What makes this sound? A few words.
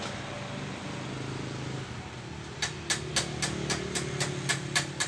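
vehicle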